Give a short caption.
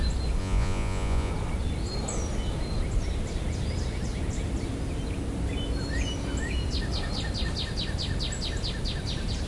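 Songbirds singing at dawn.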